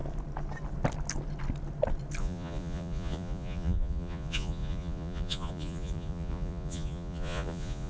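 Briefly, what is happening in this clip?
Close-miked eating: wet chewing with many small clicks and smacks.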